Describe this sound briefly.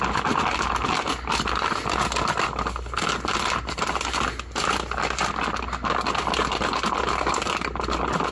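Sealed ration meal pouch crinkling as it is shaken and kneaded by hand to mix the hot water in. There are a few brief pauses.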